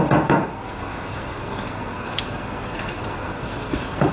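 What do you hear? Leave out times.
A cooking utensil knocking against a saucepan as minced garlic goes into warm olive oil.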